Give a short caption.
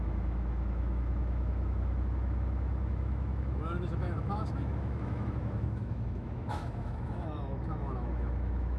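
Truck's engine and road noise heard inside the cab while cruising at highway speed, a steady low drone.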